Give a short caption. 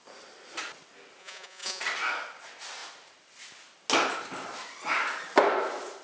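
Weight plates being handled and loaded onto a barbell: a series of knocks, clanks and scrapes.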